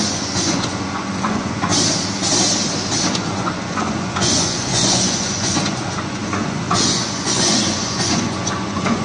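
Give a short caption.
Automatic vertical form-fill-seal pouch packing machine running.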